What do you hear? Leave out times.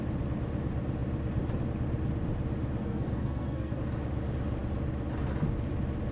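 Running sound of a non-step city route bus heard from inside the cabin.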